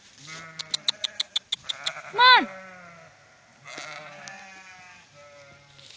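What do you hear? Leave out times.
Sheep bleating repeatedly: several wavering bleats.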